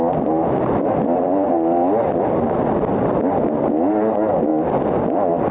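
250cc dirt bike engine revving up and down over and over, its pitch climbing and dropping every second or so as the throttle is worked, with scattered light clicks and knocks.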